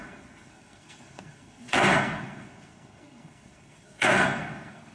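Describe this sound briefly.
Theatre curtain knocks, the French 'trois coups' struck on a wooden stage floor.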